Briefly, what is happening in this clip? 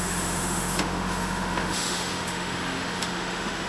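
24-horsepower TYM 2515 compact tractor's diesel engine running steadily while its backhoe digs around a tree stump, with a few sharp knocks from the bucket working among the roots.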